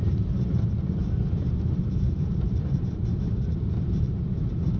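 Airbus A340-600's four Rolls-Royce Trent 500 engines and the rushing air heard inside the cabin during takeoff: a steady, loud, low rumble with no change in pitch.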